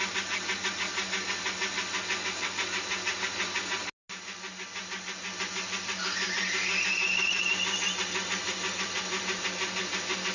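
Metal lathe running with an even pulse about four or five times a second while a twist drill fed from the tailstock bores out a bronze bearing bush. For a couple of seconds past the middle the drill squeals, rising in pitch as the sound gets louder, then settles back to the steady cutting.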